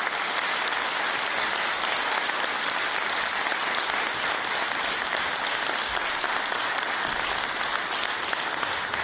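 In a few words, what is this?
applause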